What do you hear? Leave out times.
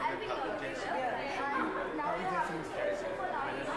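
Speech only: people talking, several voices overlapping.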